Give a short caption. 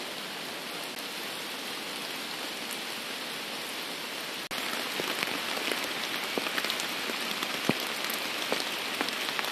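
Rain pouring down in a steady hiss.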